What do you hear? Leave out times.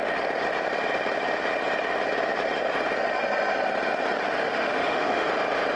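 Small engine running steadily at constant speed with a rattling, knocking quality, heard from the vehicle it drives as it travels along the road.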